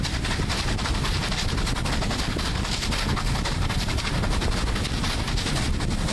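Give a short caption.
Steam locomotive working hard at speed, its exhaust beats coming fast and steady over the rumble and rattle of the train, heard from an open carriage window with wind rushing over the microphone.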